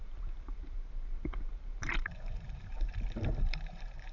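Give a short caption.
Muffled underwater sound picked up through an action camera's waterproof housing: water sloshing and bubbling against the case.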